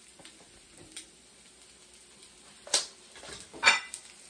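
Metal spatula knocking and scraping against a frying pan as potato cakes are worked loose and turned: two sharp clatters, about three seconds in and again just before four seconds.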